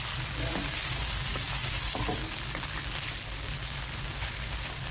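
Rice vermicelli, yellow noodles and egg sizzling in hot oil in a pan as a wooden spatula stirs and tosses them, with a few knocks of the spatula against the pan.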